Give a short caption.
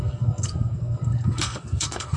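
Close-up chewing and mouth sounds of someone eating, with small clicks of a spoon and fork against a plate and a glass bowl.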